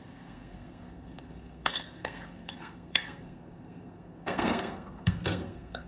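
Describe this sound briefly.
Steel spoon scraping and clinking against a pan and a ceramic bowl as chilli-oil masala is scooped out of the pan.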